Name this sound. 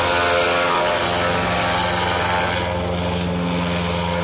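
airboat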